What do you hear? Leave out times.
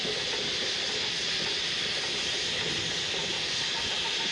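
Narrow-gauge steam locomotive hissing steadily and loudly with escaping steam as it runs along the line, over a low rumble of its wheels on the rails.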